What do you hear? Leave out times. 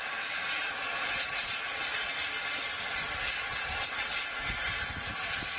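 Andrew Barclay 0-4-0 saddle-tank steam locomotive standing with steam hissing loudly and steadily.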